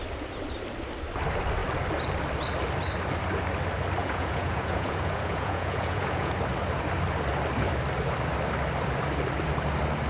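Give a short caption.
A shallow, stony creek flowing steadily over rocks.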